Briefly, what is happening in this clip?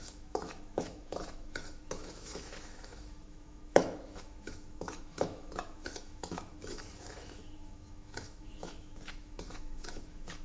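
Steel spoon stirring dry flour and semolina in a stainless steel bowl: repeated clinks and scrapes of the spoon against the bowl.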